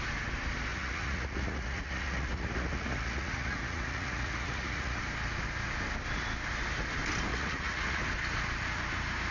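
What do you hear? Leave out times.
Auto-rickshaw engine running and road noise, heard from the passenger seat inside the open cabin as it drives, with other traffic around.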